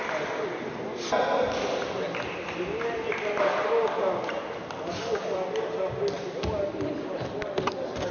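A table tennis rally: the ball clicks sharply off the bats and the table in quick succession, with voices talking in the background.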